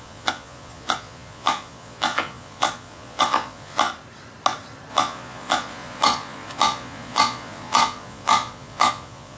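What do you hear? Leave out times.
A stirring utensil knocking against the side of a glass baking dish while thick slime mixture is stirred by hand.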